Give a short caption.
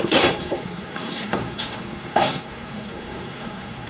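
Pots and metal kitchen utensils clinking and knocking.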